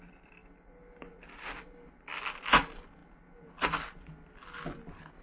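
A metal heart-shaped cutter being pushed through a wedge of raw watermelon, the crisp flesh crunching and squelching in several short bursts, the loudest about halfway through.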